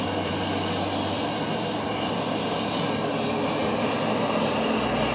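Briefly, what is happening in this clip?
Gas forge burner running steadily, a loud even rush of burning gas.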